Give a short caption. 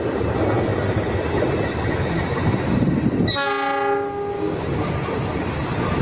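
CC206 diesel-electric locomotive hauling a freight train of loaded flat wagons over a steel girder bridge, its engine running and wheels rumbling on the rails.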